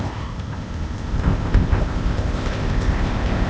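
Road vehicle noise, dipping briefly and then building up again after about a second, with a few faint clicks.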